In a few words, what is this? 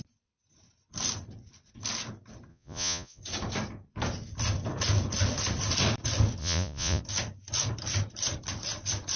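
ratchet wrench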